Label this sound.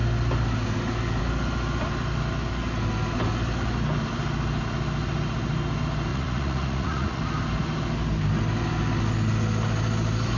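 excavator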